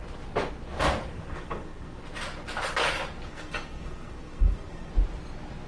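A few short scraping noises, then two dull knocks close together about three quarters of the way in as a small bowl is handled on the countertop.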